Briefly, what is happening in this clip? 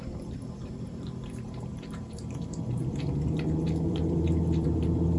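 Ragdoll cat lapping water from a ceramic bowl.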